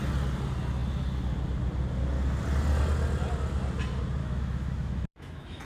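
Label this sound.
traffic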